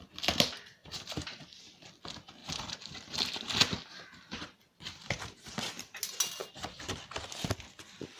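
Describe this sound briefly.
Scissors cutting and tearing the packing tape on a cardboard box, with the flaps being pulled open and plastic wrap crinkling, broken up by scattered clicks and scrapes.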